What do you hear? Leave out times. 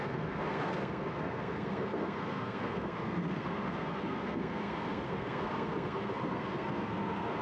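Running sound inside the motor car of a JR West 223 series 1000-subseries electric train with Hitachi VVVF inverter control.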